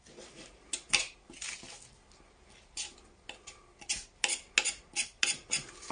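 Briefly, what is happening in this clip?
Knife blade scraping along a venison shank bone.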